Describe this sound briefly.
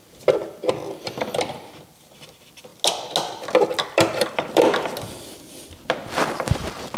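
Hand tools and hose clamps clicking and knocking against engine parts as pliers are worked on the heater hose clamps behind the valve cover. There are scattered light clicks and rustles.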